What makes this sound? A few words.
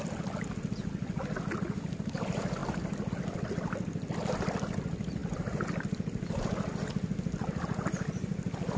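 wading water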